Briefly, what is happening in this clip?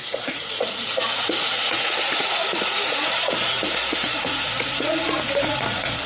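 Rice sizzling as it is sautéed in hot chicken fat with onions, garlic and ginger in a saucepan: a steady frying hiss with scattered sharp ticks and scrapes as the rice is poured in and stirred with a wooden spatula.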